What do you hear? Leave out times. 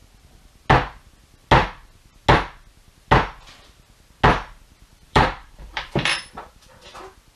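White plastic maul striking a small randomizer backgrounding stamp into tooling leather.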